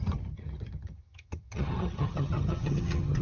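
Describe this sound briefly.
Nissan 240SX's 2.4-litre four-cylinder engine cold-starting.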